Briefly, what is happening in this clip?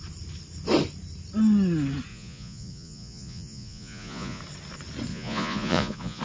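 Insects buzzing steadily throughout.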